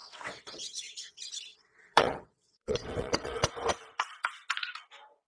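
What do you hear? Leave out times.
Metal parts clinking and rattling: freshly cast scissor handles and steel blade blanks knocking together as they are handled, with many sharp clicks and a few louder rattling stretches.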